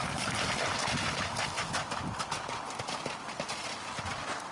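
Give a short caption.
A horse's hoofbeats on a wet, muddy sand arena as it trots and canters under a rider, with a few short vocal sounds scattered through.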